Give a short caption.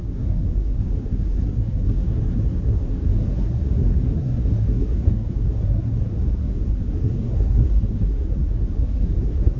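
Cabin noise inside a Boeing 737-800 beside the wing: a steady low rumble as the jet rolls along the runway on the ground.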